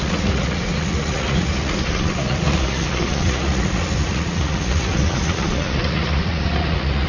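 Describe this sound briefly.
Steady low rumble of a narrow-gauge passenger carriage running along the track, heard from its open side.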